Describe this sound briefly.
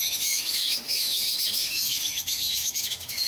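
A flock of lovebirds chattering, many birds at once, giving a steady, high-pitched twittering.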